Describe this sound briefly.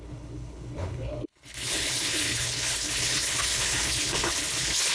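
Sliced onion and tomato sizzling in oil in a frying pan, stirred with a spatula that scrapes and taps against the pan.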